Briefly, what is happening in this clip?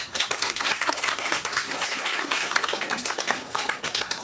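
Audience applause.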